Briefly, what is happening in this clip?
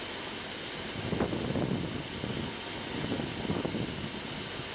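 Car engine running on a GEET fuel-processor setup, idling steadily, with a strong steady hiss over it.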